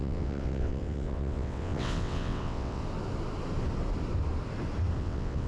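Sea surf washing steadily against the shore, with wind buffeting the microphone and a brief louder rush of water about one and a half seconds in.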